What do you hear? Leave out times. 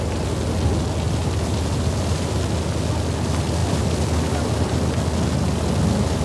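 Steady rushing noise of a house fire.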